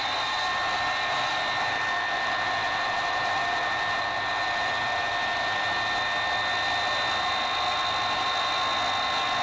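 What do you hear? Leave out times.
Generator running steadily under load: an even rushing noise with a steady high-pitched whine layered on top, unchanging throughout.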